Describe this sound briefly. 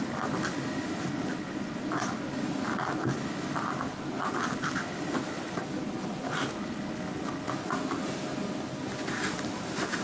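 Felting needle stabbing wool roving into a foam pad: faint, irregular soft pokes and small sharp clicks over a steady low hiss.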